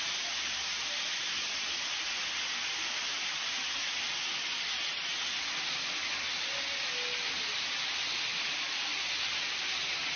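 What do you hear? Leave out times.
Water gushing from a stone spout and splashing into a temple tank close by: a loud, steady rush.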